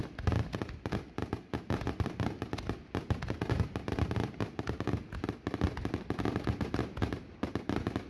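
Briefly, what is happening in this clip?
A continuous rapid barrage of fireworks.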